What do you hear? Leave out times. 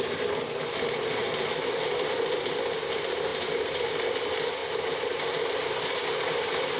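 Magic Bullet personal blender running steadily and loudly, churning frozen chicken chunks and fruit with almond milk into a shake.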